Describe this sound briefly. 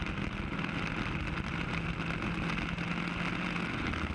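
Racing go-kart engine running hard, heard close up from the kart itself.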